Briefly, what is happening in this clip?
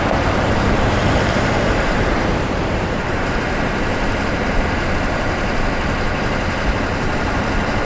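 City street traffic.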